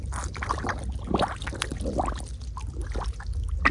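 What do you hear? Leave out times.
Shallow field water splashing and sloshing in irregular strokes as someone wades and works their hands through it, over a steady low rumble.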